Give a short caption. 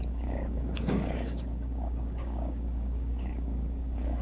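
Ragdoll cat purring steadily right at the microphone. Scattered short rustles and bumps come through as its fur rubs against the phone.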